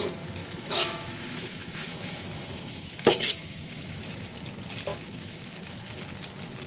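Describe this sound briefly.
Noodles frying in a hot wok with a steady sizzle. A slotted metal spatula scrapes and knocks against the metal wok as the noodles are tossed and stirred.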